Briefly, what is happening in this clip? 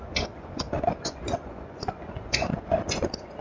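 Close-miked chewing of fried rice and fried fish eaten by hand, with frequent short mouth clicks and an occasional crunch.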